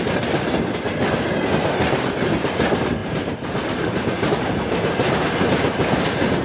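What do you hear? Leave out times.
A long train of railway tank wagons rolling past close by: a steady, loud rumble with a rapid clatter of wheels on the rails.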